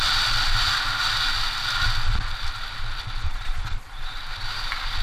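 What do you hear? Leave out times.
2015 Intense Tracer 275A mountain bike descending a dirt singletrack: steady wind rumble on the microphone and tyre hiss, broken by many sharp knocks and rattles as the bike goes over bumps.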